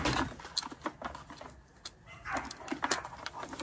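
Metal saw chain of a Homelite 14-inch electric chainsaw clinking and rattling against the bar and sprocket as it is worked back on by hand after coming off, with scattered sharp clicks.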